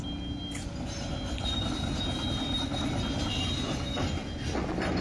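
Tracked hydraulic excavator travelling over a bed of coarse crushed rock: its diesel engine runs steadily, with a few clanks near the start and high-pitched squeals that come and go from the steel tracks.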